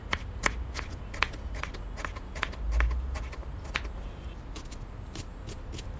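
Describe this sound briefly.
Knife chopping raw potato into cubes on a wooden cutting board.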